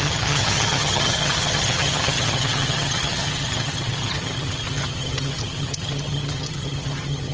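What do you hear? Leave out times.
A loaded dump truck's diesel engine running low and steady as the truck pulls away down a dirt road.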